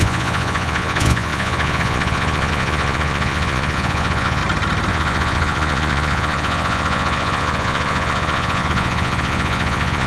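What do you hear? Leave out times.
Tractor diesel engine idling steadily.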